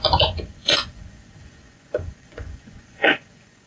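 Computer keyboard keystrokes: a quick run of typing, then a single sharper key press about a second in, followed by a few scattered, fainter clicks and one firmer click near the end.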